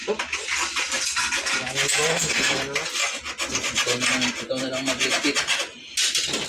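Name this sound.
rubbing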